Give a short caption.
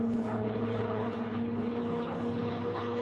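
Honda Civic EK9 Type R's 1.6-litre VTEC four-cylinder engine running hard on a gymkhana course, heard from a distance as a fairly steady engine note.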